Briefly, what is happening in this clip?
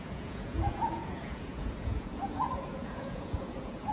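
Asian koel calling.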